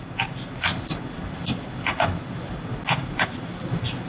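Light computer mouse clicks against near silence, about eight scattered over four seconds, some in quick pairs.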